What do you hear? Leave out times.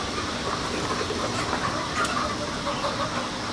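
A large flock of broiler chickens packed in a chicken house, a continuous mass of clucking and chatter over a steady low hum.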